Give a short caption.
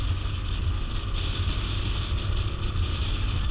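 Motorcycle riding at road speed, heard from the bike itself: heavy wind rush buffeting the microphone over the steady drone of the engine and tyres.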